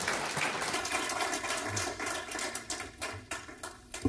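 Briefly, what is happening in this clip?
Audience applauding.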